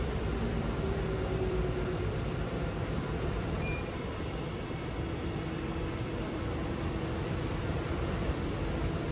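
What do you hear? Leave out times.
Cabin of a 2006 New Flyer electric trolleybus under way: steady road rumble with the drive's whine gliding up and down in pitch as the bus speeds up and slows.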